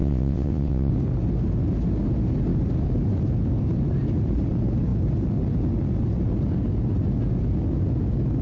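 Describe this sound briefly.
Airbus A320 takeoff roll heard from inside the cabin: the jet engines at takeoff power and the wheels on the runway make a loud, steady, deep rumble.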